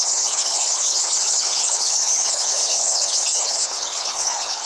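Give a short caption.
Forest ambience: a steady high-pitched insect chorus, with scattered small bird chirps and calls throughout.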